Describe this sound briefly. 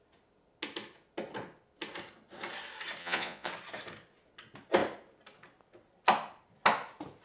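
Festool aluminium guide rail being slid and nudged across a wooden board as it is lined up: irregular scraping with sharp clicks and knocks.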